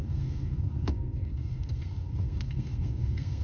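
Steady low engine and road rumble inside a moving car's cabin, with one sharp click about half a second in.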